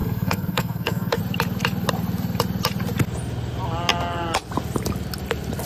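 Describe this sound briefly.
Machete blade striking a husked coconut to crack its shell.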